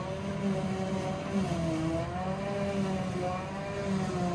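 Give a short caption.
Claas self-propelled forage harvester chopping grass silage, with the tractor alongside: a loud, steady machine drone with a whine that drifts slowly up and down in pitch as the load changes.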